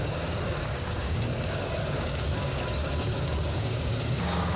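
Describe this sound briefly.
Lifted mega truck's big engine revving hard under load as it churns through deep mud, the pitch climbing and falling with the throttle.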